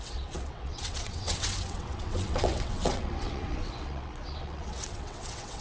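Plastic shrink-wrap bags and film rustling and crinkling as they are handled. There is a sharp click at the start and a few light taps, over a steady low hum.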